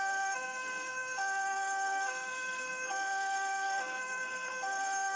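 Two-tone German-style 'Martinshorn' siren from a Graupner 2351 model sound module, alternating steadily between a lower and a higher tone a little under once a second.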